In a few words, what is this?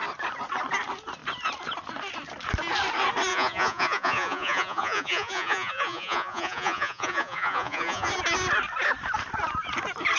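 chicken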